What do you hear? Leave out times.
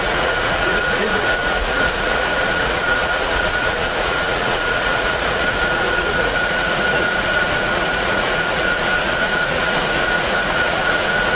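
Steady machinery hum and hiss with high, even whining tones.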